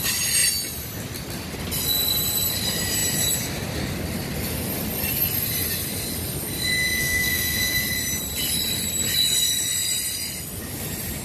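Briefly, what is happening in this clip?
Boxcars of a CSX freight train rolling past with a steady rumble of wheels on rail.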